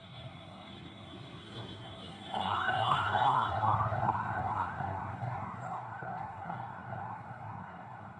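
Emergency vehicle siren: a rapid rising wail repeated about two or three times a second. It starts suddenly about two and a half seconds in, is loudest just after, then fades away.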